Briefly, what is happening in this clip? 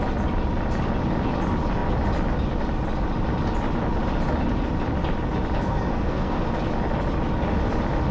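Belt-driven overhead lineshaft and lathe running steadily, a dense mechanical drone.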